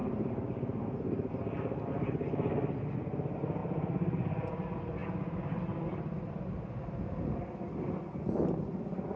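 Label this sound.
aircraft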